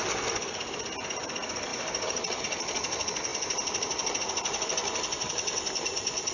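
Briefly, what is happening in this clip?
Accucraft live steam garden-railway tram engine running with a rapid, steady beat of exhaust and wheel clicks.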